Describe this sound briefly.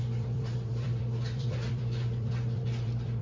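Steady low machine hum holding one even pitch, with a few faint light clicks over it.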